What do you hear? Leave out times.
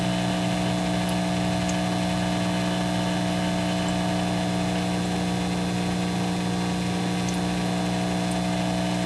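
Steady electrical hum made of several fixed tones over a faint hiss.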